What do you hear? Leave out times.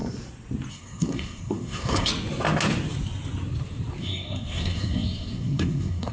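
A front door being unlatched and opened.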